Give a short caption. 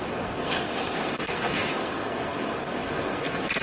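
Torque wrench tightening the caliper bracket bolts to 85 ft-lb. Light clicks and handling noise.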